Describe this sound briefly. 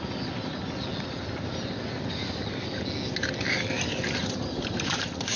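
Nylon gill net rustling and crackling as it is handled.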